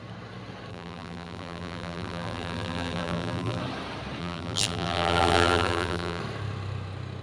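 A motor vehicle passing by: its engine hum and road noise grow louder to a peak about five and a half seconds in, then fade away. A brief high click comes just before the peak.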